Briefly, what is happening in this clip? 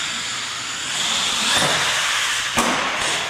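Radio-controlled monster truck's motor whining, rising and falling in pitch as the truck speeds up and slows.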